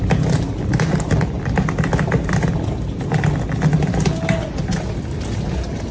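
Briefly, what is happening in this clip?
Heavy rain with runoff spilling down a rain chain of metal cups: a steady low rush of water broken by many irregular drip taps and spatters.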